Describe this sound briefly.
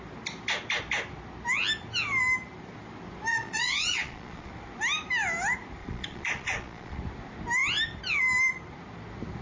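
Alexandrine parakeet calling: a long string of short squawks and whistled calls, many sliding down in pitch.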